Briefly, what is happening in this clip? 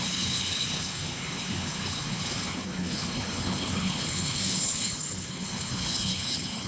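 Diesel multiple-unit trains at a platform.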